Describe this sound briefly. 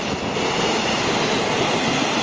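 Container freight train passing close at speed.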